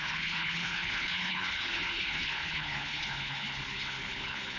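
Geo Tracker's engine running under load as the lifted off-road truck crawls up a steep bank, its pitch holding fairly steady with a slight waver. Two sharp knocks come about a second and three seconds in.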